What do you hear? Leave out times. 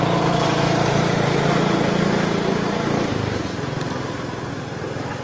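A motor vehicle's engine running steadily.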